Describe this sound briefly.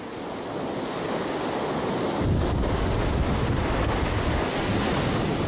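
Ocean surf breaking on the shore: a continuous rush of water that swells and eases with each wave, with wind rumbling on the microphone.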